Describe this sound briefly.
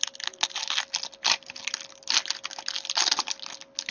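Foil wrapper of an Upper Deck SP Game-Used hockey card pack being torn open and crinkled, crackling and rustling in uneven bursts.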